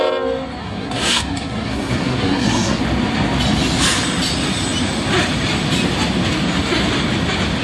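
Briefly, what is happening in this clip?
Passing freight train.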